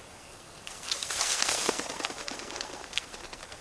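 A dove's wings flapping rapidly as it flies off, a fluttering that starts about a second in and fades over the next two seconds.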